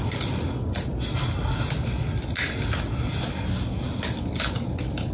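Paper release liner being peeled off the sticky back of an ostomy skin-barrier base plate by gloved hands: faint, with a handful of short, sharp crackles, the loudest a little under two and a half seconds in.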